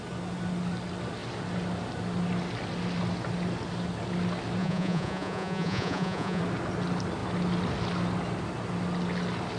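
Steady low mechanical hum with a slight pulse to it, over a haze of outdoor background noise.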